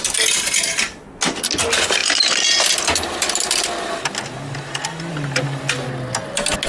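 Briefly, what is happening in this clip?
Cigarette vending machine mechanism clicking and rattling.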